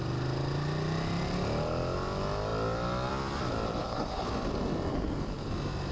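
Ducati Panigale 959's 955 cc L-twin engine accelerating hard, its pitch climbing steadily for about three and a half seconds. The pitch then breaks off and the sound turns rougher as the bike shifts up.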